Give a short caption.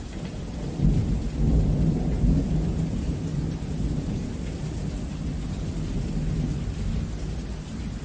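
Heavy rain falling steadily, with rolling thunder.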